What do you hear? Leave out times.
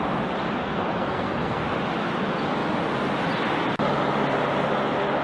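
Heavy diesel trucks with trailers passing one after another, engines and tyres loud and steady.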